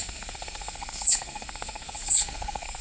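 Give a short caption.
Southern flying squirrel giving its irritated call.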